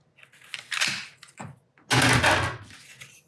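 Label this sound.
tool handling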